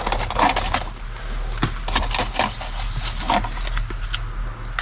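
Scattered clicks, knocks and light clatter of small items being rummaged through in a car's storage compartment.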